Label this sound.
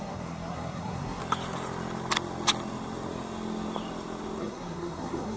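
engine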